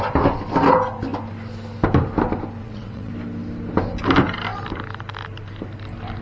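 Three short spells of knocking and rattling, about a second in, two seconds in and four seconds in, over a steady low hum.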